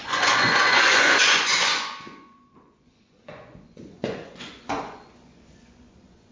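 A metal stand scrapes loudly across a concrete floor for about two seconds, then three separate metal clunks follow as the dirt bike is set down onto its freshly welded side kickstand.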